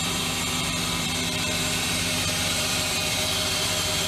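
Mazak Quick Turn Nexus 250-II MSY CNC lathe with its spindle running at speed during a spindle run test: a steady machine hum made of several held tones, with a hiss above them, growing a little louder about halfway through.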